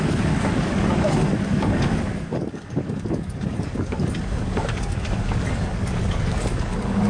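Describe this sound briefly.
Vehicle engine running and road noise while driving, a steady low hum throughout.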